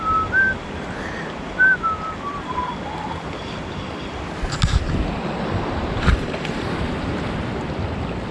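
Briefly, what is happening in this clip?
A person whistling a slow, wandering tune, rising and falling in short notes for most of the stretch, over the steady rush of river water.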